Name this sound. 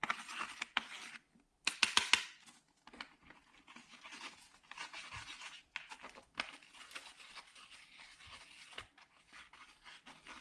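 scraping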